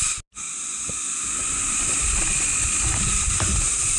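Wind buffeting the microphone in low gusts over a steady high hiss, with a few light clicks and knocks from the hike. The sound cuts out completely for a moment about half a second in, then fades back.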